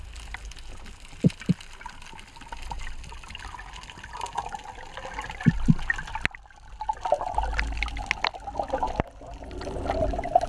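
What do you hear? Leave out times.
Water noise heard through an underwater camera housing: a constant low rumble with gurgling and bubbling, and scattered sharp clicks and knocks.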